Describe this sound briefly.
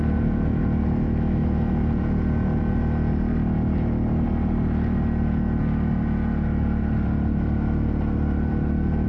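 ATV engine running steadily under way on a dirt trail.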